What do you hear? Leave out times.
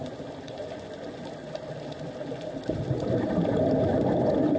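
Scuba diver's regulator breathing underwater.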